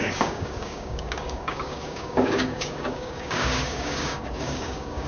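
Scattered light knocks and scuffs of people moving over debris, then a longer scrape about three and a half seconds in as an old wooden plank door is handled.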